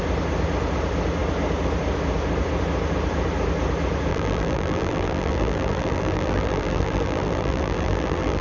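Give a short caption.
Diesel locomotive's engine idling steadily, a constant deep rumble, while the train stands at the platform.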